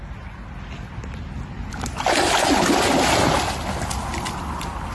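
English cocker spaniel splashing as it bounds through shallow stream water. The splashing comes on suddenly about two seconds in and is loudest for about a second before it fades.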